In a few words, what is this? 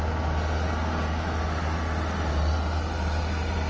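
combine harvester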